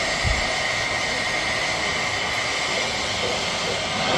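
A G-scale garden-railway train running on its track: a steady hissing rumble with a steady high whine.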